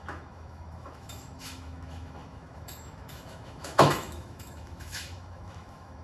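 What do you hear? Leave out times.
Old fabric curtains being pulled and torn off a golf cart's canopy frame.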